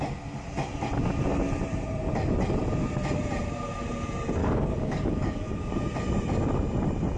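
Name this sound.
train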